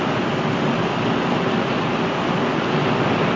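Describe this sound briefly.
Ramjet engine of the Burya cruise missile's sustainer stage running on a ground fire-test stand: a steady rushing noise with a faint hum beneath.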